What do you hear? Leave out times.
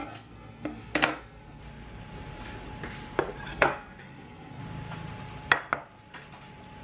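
Cleaver blade smacking garlic cloves on a wooden chopping board to crush them: about twenty sharp knocks at an uneven pace.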